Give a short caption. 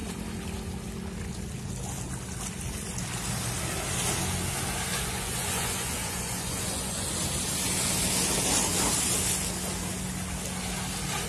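Steady low hum of a boat's engine heard from on board.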